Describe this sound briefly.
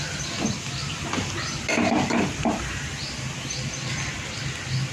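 A spoon scraping and clinking against the pan as cooked rice is stirred into the fried carrot mixture, in three short bouts of several strokes each.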